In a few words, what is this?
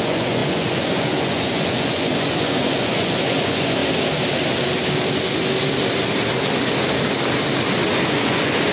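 hall ambience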